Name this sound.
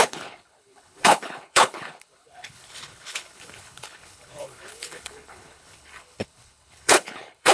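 pistol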